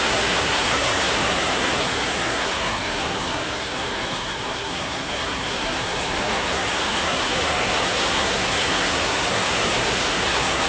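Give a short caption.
Steady, loud rushing noise of an RC turbine jet's engine and airflow, heard from a camera mounted on the model in flight.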